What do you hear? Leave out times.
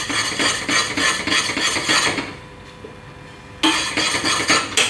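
Chopsticks stirring quickly in a stainless steel pot, clinking and scraping against the metal in a steady rhythm as tapioca starch thickens in boiling sugar syrup.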